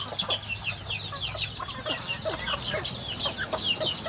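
Chickens clucking, with a dense run of short, high falling chirps.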